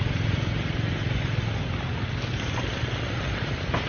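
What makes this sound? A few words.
engine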